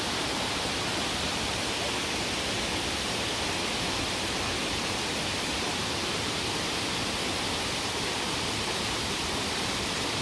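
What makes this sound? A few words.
waterfall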